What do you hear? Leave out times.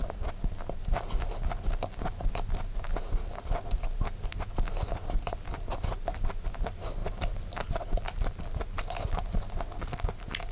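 Close-miked chewing of a soft-filled sandwich cookie (Korean 'sand cookie'), a rapid, irregular run of wet mouth clicks and smacks.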